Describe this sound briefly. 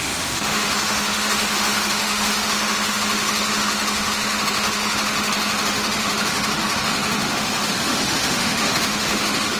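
Trams and road traffic passing on wet streets.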